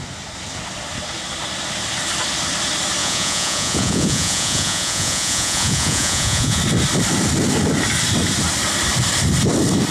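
Steam tank locomotive approaching with a goods train, its steam hissing steadily and growing slowly louder, with irregular low rumbles from about four seconds in.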